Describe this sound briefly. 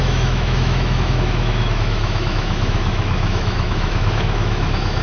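Hoa Mai truck's diesel engine running steadily at low revs as the truck, heavily loaded with acacia logs, crawls down a steep muddy bend.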